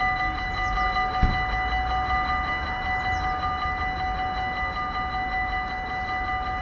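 Dutch level-crossing warning bells ringing in a rapid, steady rhythm while the crossing barriers lower, with a single knock about a second in. The bells stop near the end as the barriers come down.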